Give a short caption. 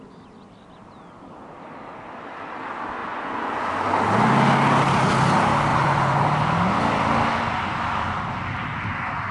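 2005 Corvette C6's 6.0-litre LS2 V8 driving past under acceleration: the engine and tyre sound swells as the car approaches.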